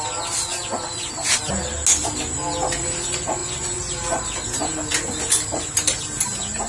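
Light metallic clicks and taps of a T-handle socket wrench working on engine bolts, with one sharp clink about one and a half seconds in. Faint chicken calls in the background.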